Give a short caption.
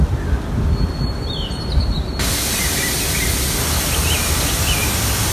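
Songbirds chirping and calling in short, scattered phrases over a steady low background rumble.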